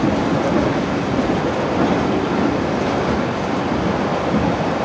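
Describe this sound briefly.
A CAF-UTA 3700 light-rail tram running at speed, heard from inside the car: a steady rumble of the running gear on the track.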